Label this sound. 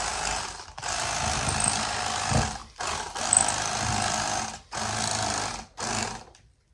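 electric fillet knife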